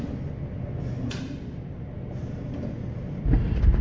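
A vehicle engine's low steady rumble in a shop, with two sharp clicks in the first half; about three and a half seconds in the rumble turns much louder and closer.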